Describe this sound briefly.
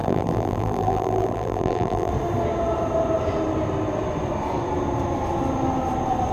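Yokohama Blue Line 3000A subway car running, its Mitsubishi GTO-VVVF inverter whining over the wheel and rail noise. The inverter tones glide downward in several parallel pitches.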